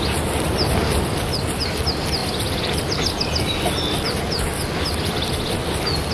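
Outdoor ambience with a steady hiss, dotted with many short, high, falling bird chirps.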